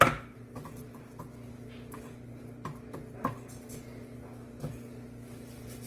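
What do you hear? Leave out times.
Spatula scraping thick cake batter around the sides and bottom of a glass mixing bowl.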